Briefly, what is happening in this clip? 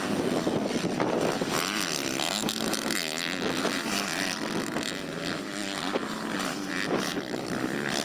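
Several small-bore 250cc-class motocross bikes racing, their engines revving up and falling back again and again as they accelerate, shift and back off through the turns, with more than one bike heard at once.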